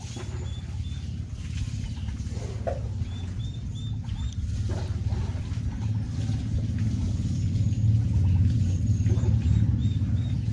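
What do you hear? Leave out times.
Small twig fire crackling and popping as it is lit and fed under a miniature cement stove.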